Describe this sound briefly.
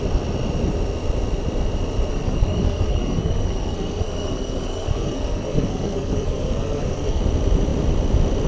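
Motorcycle riding at road speed: the Triumph Tiger 800's three-cylinder engine running under heavy wind rush on the microphone, with a faint steady whine.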